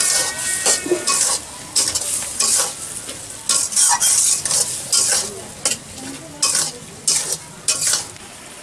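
Metal spatula stirring and scraping ridge gourd and potato around a steel wok in short, irregular strokes, several a second, over a steady frying sizzle, the vegetables just seasoned with turmeric. The strokes stop near the end.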